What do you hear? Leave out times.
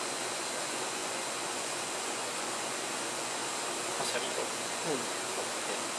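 Steady, unchanging fan-like hiss of running equipment or ventilation, with a thin steady high tone in it.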